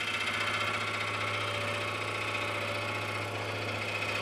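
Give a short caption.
Small scroll saw running steadily, its blade reciprocating as it cuts through a thick brass bar.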